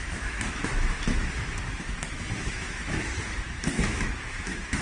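Boxing gloves hitting heavy punching bags, several boxers working at once: an irregular patter of thuds and slaps.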